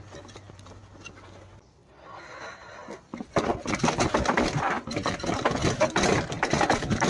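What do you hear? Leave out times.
Mountain bike rattling and clattering as it is ridden over rough ground and steps, in loud uneven swells of noise with many sharp knocks.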